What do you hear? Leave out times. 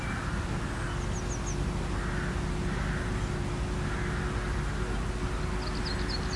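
Distant birds calling: many short calls repeating irregularly.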